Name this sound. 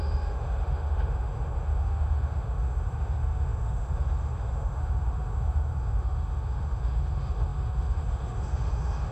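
aircraft engine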